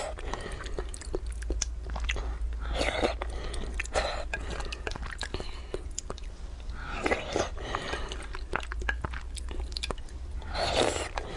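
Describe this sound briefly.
Close-miked eating sounds: wet chewing and many sharp lip-smacking clicks.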